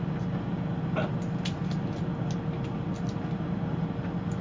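Crab being eaten by hand: scattered small clicks and crackles of shell being picked apart and meat being chewed, over a steady low hum.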